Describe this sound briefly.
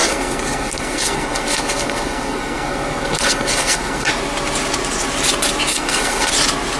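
Trading cards from a 1992-93 Topps Stadium Club pack being handled and flipped through one at a time: soft slides and light clicks of card stock.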